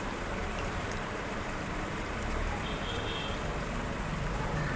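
Steady hissing sizzle of tomato paste and spices frying in a pan.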